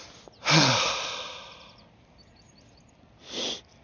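A man's long, heavy sigh of frustration, voiced at first and falling in pitch as it trails off into breath, followed by a short sharp breath near the end.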